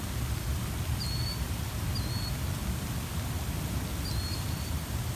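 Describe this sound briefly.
Steady hiss of falling rain over a low rumble.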